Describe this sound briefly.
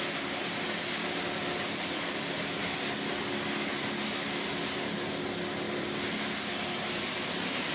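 Industrial machinery running steadily: a constant machine hum over broad noise.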